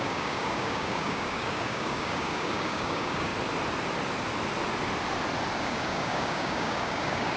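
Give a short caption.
A tall waterfall's falling water, heard as a steady, even rush that does not change.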